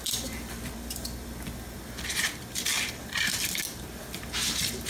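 Raw broccoli being broken apart by hand: a few faint, short crunches and snaps.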